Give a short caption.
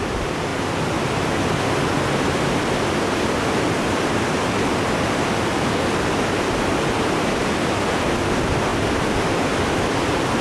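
Steady rush of a rain-swollen creek pouring over a dam and through whitewater rapids.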